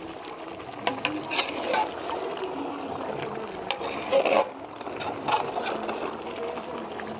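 Metal slotted spatula scraping and knocking against the side of a large metal cooking pot as chicken and tomatoes are stirred, over a steady sizzle from the pot. The scrapes come irregularly, loudest about four seconds in.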